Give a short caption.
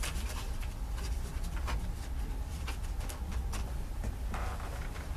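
Newspaper rustling and crackling as the sheets are handled and crumpled, with irregular crackles over a steady low hum.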